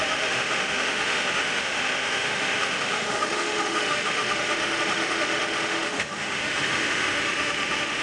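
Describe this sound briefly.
Audi R18 e-tron quattro's V6 diesel engine and drivetrain running at low, steady revs, heard from inside the cockpit, with a high mechanical whir over the engine note.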